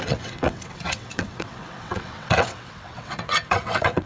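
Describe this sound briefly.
Concrete flat roof tiles clinking and knocking against each other as they are pried up and handled during a tile roof tear-off: irregular sharp clacks.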